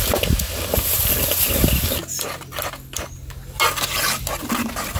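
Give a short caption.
Wooden spoon stirring and mashing cooked bean leaves in an aluminium pot: dense, irregular scrapes and soft knocks.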